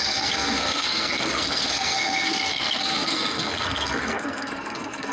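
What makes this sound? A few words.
wood lathe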